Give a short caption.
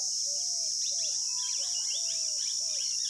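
Cicada calling: a loud, steady, high-pitched buzz that never breaks.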